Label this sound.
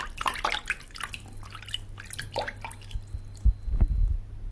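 pond water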